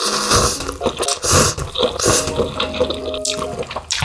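A person slurping soupy squid jjamppong cup ramen noodles in several short, wet pulls, then chewing them.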